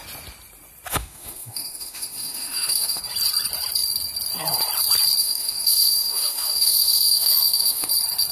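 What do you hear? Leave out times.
Night insects, such as crickets, trilling steadily at a high pitch.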